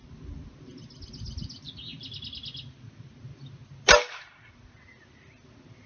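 A single shot from a Steyr Challenge E 10 m air rifle, the pellet striking the paper target in its holder: one sharp crack about three and a half seconds in, the loudest sound. Before it, a bird sings two quick trills of rapid repeated notes.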